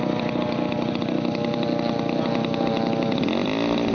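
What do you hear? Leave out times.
Engine and propeller of a large radio-controlled scale Cessna 152 model airplane.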